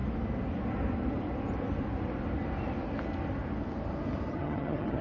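Distant rumble of a Boeing 787-9's GEnx turbofan engines as the airliner slows on the runway after landing and turns off toward the taxiway, easing slightly, with one short click about two and a half seconds in.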